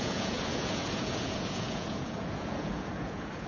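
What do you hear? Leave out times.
WashTec roll-over car wash running: a steady hiss of water spraying and spinning brushes washing a car, over a low hum from the machine.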